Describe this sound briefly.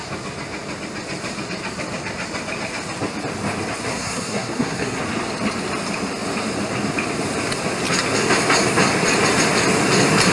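Steam-hauled passenger train passing close by, its coach wheels clattering over the rail joints. The sound builds to a loud, steady run of passing coaches.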